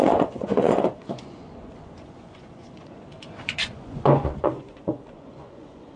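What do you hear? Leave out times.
Hand wire strippers and crimpers at work on electrical leads: a series of short clacks and snips as the tool bites and the insulation is pulled off, in three clusters with quieter gaps between.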